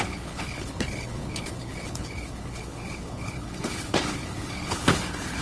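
Night ambience of crickets chirping steadily, about two short high chirps a second, with a few sharp snaps and rustles scattered through it; the loudest snaps come about half a second and about five seconds in.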